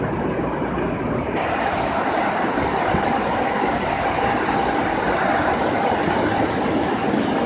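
Steady rushing outdoor background noise with no distinct events, of the kind street traffic makes; it brightens a little about one and a half seconds in.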